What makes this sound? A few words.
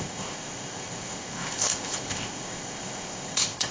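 torque wrench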